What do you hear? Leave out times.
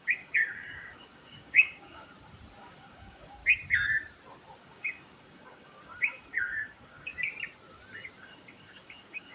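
Red-vented bulbuls calling.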